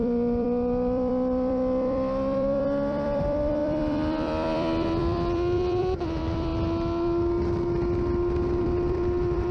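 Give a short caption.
Suzuki GSX-R600 inline-four engine at high revs on a track lap.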